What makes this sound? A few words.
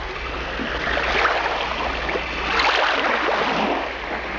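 boat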